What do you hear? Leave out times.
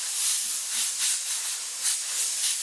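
Compressed-air blow gun blasting dirt off a skid steer's lift cylinder: a continuous loud hiss that surges and dips as the nozzle moves.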